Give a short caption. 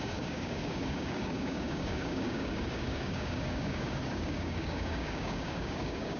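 Freight cars of a long mixed freight train rolling past close by: a steady rumble and clatter of steel wheels on the rails.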